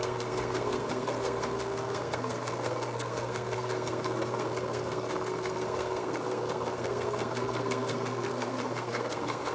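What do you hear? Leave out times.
Home-movie film projector running: a rapid, steady clatter of the film being pulled through the gate, over a steady motor hum.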